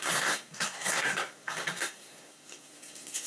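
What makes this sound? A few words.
fishing lures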